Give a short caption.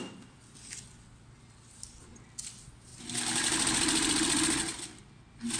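Electric sewing machine stitching heavy gabardine in three runs.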